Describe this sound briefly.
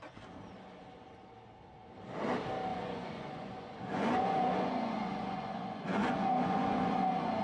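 2014 Jeep Grand Cherokee Summit engine and exhaust revved while parked.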